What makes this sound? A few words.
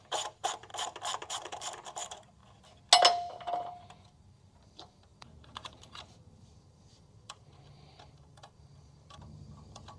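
ratchet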